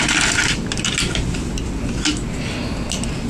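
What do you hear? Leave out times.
Small Lego-compatible plastic bricks being handled and pressed together: faint, irregular clicks and light plastic rattles.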